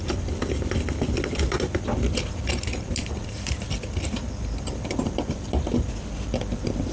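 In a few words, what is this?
screwdriver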